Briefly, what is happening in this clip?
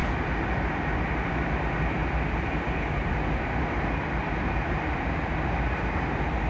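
Cabin noise inside a Hokkaido Shinkansen bullet train running at speed: a steady, loud rumble and rush from the wheels and the air outside.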